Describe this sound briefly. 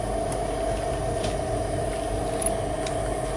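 Small electric motor of a handheld spinning-rod tool running with a steady hum, turning a thin rod across the OLED screen to clean off what is left of the touch panel. A few small clicks.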